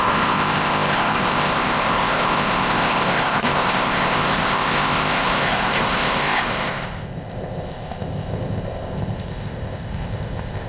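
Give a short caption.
Ford Bronco Everglades' 2.3-litre EcoBoost four-cylinder running under a steady, loud hiss of noise.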